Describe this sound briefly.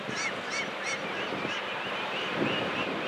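Birds chirping.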